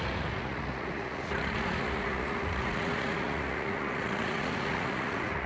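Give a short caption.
Steady industrial noise from an aluminium plant.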